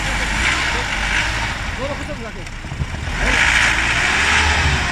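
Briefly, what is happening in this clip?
Vehicle engines revving under load as an SUV stuck in snow is towed and pushed.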